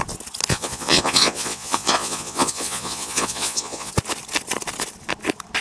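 Irregular knocks, clicks and rustling from things being handled, densest a little over half a second in.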